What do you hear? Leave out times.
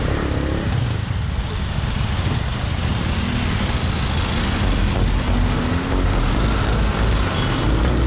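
Motorcycle engines idling in stopped city traffic, a steady low rumble.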